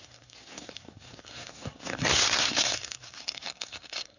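Dry plant stalks and twigs rustling and crackling against a handheld phone, with a louder rustle about halfway through and a few sharp snaps near the end.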